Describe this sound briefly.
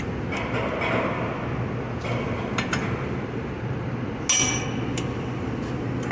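Light metal tool clinks and taps at the front wheel hub and axle nut.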